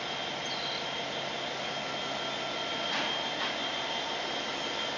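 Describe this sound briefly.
Diesel freight locomotives moving slowly past, a steady engine drone with high whining tones over it. Short, loud hissing bursts break in several times.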